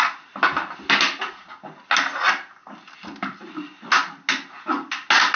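Floor hockey on a bare basement floor: hockey sticks clacking against the floor and the ball in about a dozen sharp, irregular knocks, several of them in quick pairs.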